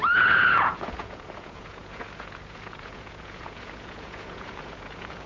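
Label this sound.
cry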